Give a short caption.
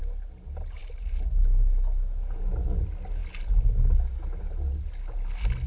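Kayak paddle strokes: the blades dip and splash in a steady rhythm, with water sloshing at the hull of a sit-on-top fishing kayak and wind rumbling on the microphone.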